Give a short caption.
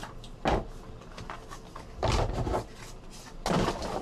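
Handling noises as a cardboard trading-card box is opened and cards in clear plastic holders are taken out: a string of short knocks, taps and rustles.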